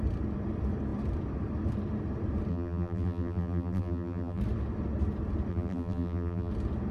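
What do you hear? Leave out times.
Car driving steadily on a winding road, heard from inside: a continuous low rumble of engine and tyres on asphalt with a steady hum, and a few faint ticks.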